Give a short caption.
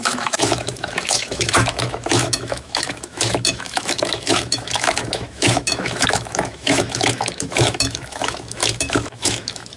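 Hands kneading, pressing and stretching glossy slime in a bowl.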